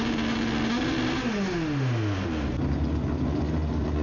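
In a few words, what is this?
race car engine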